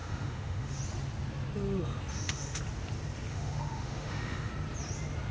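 Outdoor ambience: a steady low rumble, with a short high chirp three times, about half a second in, near the middle and about four and a half seconds in.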